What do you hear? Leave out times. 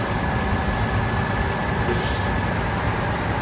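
Parked 2015 Freightliner 114SD vacuum truck running steadily: a loud, even mechanical noise with a constant whine over it.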